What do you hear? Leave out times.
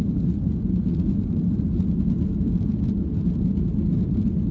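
Steady low cabin rumble of a Boeing 737-800 taxiing.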